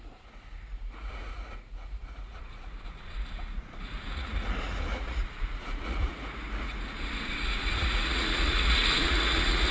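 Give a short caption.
Skis hissing and scraping over groomed snow during a downhill run, mixed with wind rumbling on the camera's microphone.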